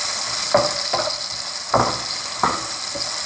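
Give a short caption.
Sliced onions, green chillies and garlic sizzling steadily in hot oil in a frying pan, with a wooden spatula scraping and knocking against the pan at irregular moments as they are stirred.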